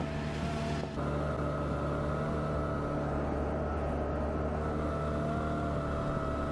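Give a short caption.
Polaris Big Boss 6x6 ATV engine running at a steady speed.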